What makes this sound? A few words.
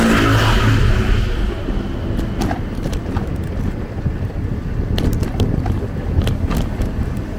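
motor scooter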